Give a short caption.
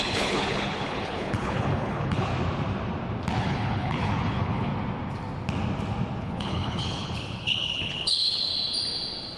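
A basketball being dribbled hard on a concrete court in a run of sharp repeated bounces, with short high squeaks from sneakers as the players cut and change direction.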